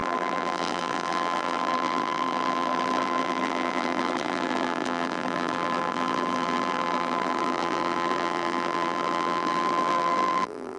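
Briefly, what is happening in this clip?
Stationary wood shaper running with a bearing-guided cutter, trimming a curved glued-up edge flush to a template: a loud, steady machine noise with a high steady whine.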